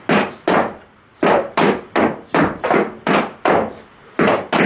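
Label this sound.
tap shoes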